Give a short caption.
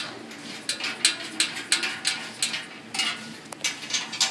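Small metal bolts clicking and clinking against the holder's top panel as they are picked up and turned in by hand: a run of irregular light metallic clicks.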